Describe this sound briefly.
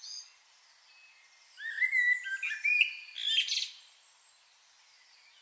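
Wild birds chirping and singing in short warbled phrases.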